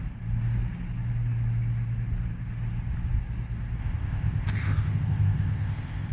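Steady low electric hum of a train at a railway station, setting in about half a second in and holding level over a low rumble, with a brief faint higher sound about four and a half seconds in.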